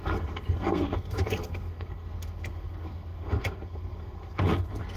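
Grey water hose's cam-lock coupling being fitted onto a waste caddy's valve: a few small clicks and rattles of the fittings, then one sharp clack about four and a half seconds in as the coupling locks on, over a steady low rumble.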